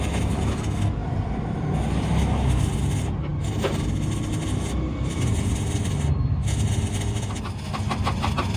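Stick-welding arc crackling as an electrode lays weld onto the broken teeth of a steel helical gear pinion shaft, in stretches broken by short pauses, with a run of sharper pops near the end.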